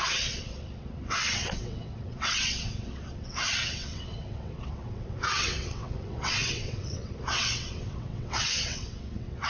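Short hissing pulses repeating about once a second, each starting sharply and fading quickly, with one beat missed midway, over a steady low hum.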